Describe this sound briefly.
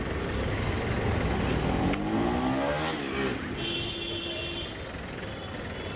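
Busy city street traffic.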